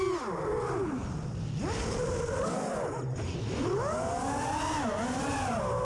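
Drone's electric motors whining, their pitch swooping up and down as the throttle changes. The pitch drops low about two seconds in and again around three seconds, then climbs back.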